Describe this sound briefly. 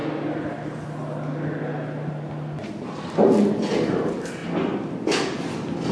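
Heavy metal equipment being handled in a large, echoing hall.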